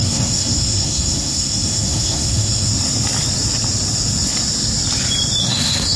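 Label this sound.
insects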